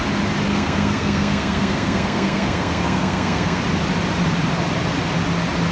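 Steady roar of the Iguazu Falls: an even, unbroken rush of falling water. A faint low hum comes and goes underneath.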